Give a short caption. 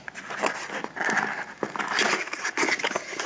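A small cardboard box opened by hand, its flaps scraping and clicking.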